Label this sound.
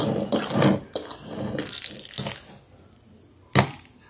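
chewing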